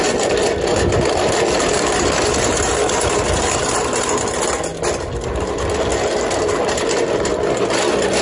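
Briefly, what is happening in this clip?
Small wagon's wheels rolling over brick pavers and concrete sidewalk as it is pulled along by its handle, a continuous, fairly loud rolling noise.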